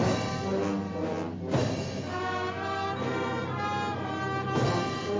Antigua Guatemala, Guatemala - Procession in Antigua
25 March 2016, 15:00